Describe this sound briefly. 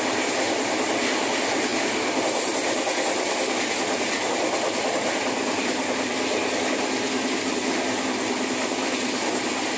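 Train running along its rails, heard from on board at a carriage window: a steady, even noise of wheels and carriage that holds unchanged throughout.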